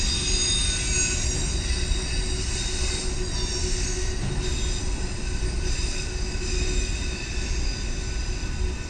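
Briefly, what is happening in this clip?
Freight train rolling past, its steel wheels squealing against the rails in several high-pitched tones that waver and overlap over a low rumble.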